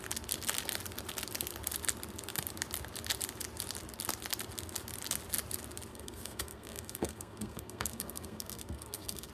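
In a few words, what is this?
plastic sheet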